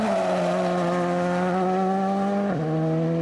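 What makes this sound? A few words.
rally car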